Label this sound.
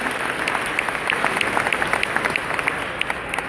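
applause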